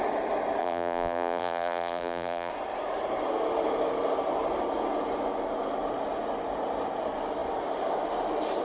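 A 2018 New Flyer XD40 transit bus running, its Cummins L9 diesel engine heard with steady drivetrain and road noise. Brief higher hisses come about one and a half seconds in and near the end.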